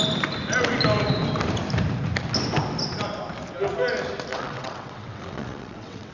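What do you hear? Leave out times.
Live pickup-style basketball game in a large echoing gym: a basketball bouncing on the hardwood, sneakers squeaking in short high chirps, and players shouting indistinctly to each other.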